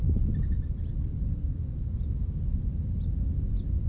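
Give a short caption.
Small songbirds chirping in short, scattered notes.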